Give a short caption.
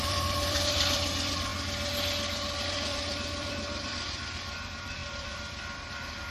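Freight train rolling past: a steady low rumble of the cars on the rails, with a few thin steady tones above it, slowly growing quieter.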